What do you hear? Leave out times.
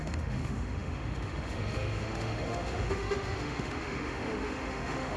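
Diesel cargo truck driving along the quay after rolling off the ferry, its engine running in a steady low drone.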